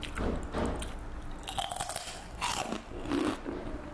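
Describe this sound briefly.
Close-miked chewing and eating of rice noodles from a bowl of spicy pork noodle soup, with many small wet clicks.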